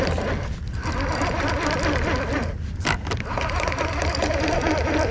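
Baitcasting fishing reel being cranked to retrieve line, a steady fast whirring, with a brief break and a click about three seconds in.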